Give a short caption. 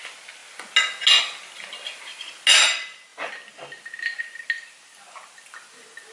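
A metal fork clinks against a dinner plate a few times.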